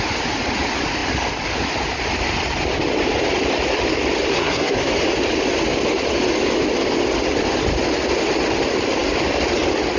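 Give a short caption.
Ocean surf breaking and washing up a sandy beach.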